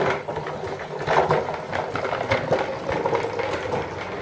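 Small plastic toy wagon's wheels rolling across a tile floor, a steady clattering rattle of many small clicks.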